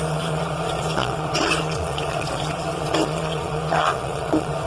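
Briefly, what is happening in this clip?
A spoon stirring penne through thick, creamy white sauce in a pan: wet squelching with short spoon-on-pan scrapes and clicks at uneven intervals. A steady low hum runs underneath.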